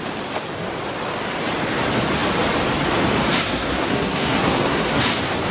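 Surf washing onto a sandy beach: a steady rush of waves, with two brief hissing swells about three and a half and five seconds in.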